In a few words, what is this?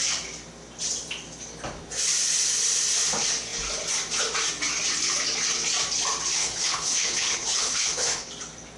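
water tap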